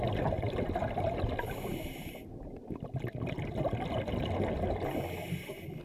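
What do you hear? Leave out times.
Scuba diver breathing through a regulator, recorded underwater.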